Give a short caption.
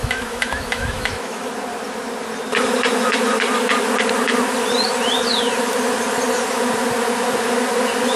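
Swarming honeybees buzzing: a steady, even hum of thousands of bees in the air as the swarm flies and gathers into a cluster.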